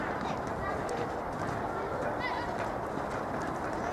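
Children's football game on a dirt pitch: children's voices calling out, with one short high shout about halfway through, over a steady rushing background, with scattered clicks of running feet and ball kicks on the dirt.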